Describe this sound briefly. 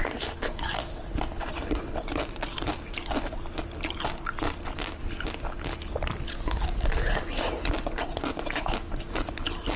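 Close-miked eating: crisp crunching bites and chewing of a pink, seed-coated fruit-shaped treat, a dense run of sharp crackles over a faint steady hum.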